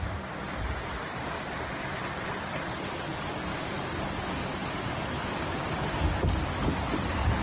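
Water rushing steadily along a concrete flume channel under a ride boat, an even hiss. About six seconds in, low rumbling bumps come in and the sound grows louder.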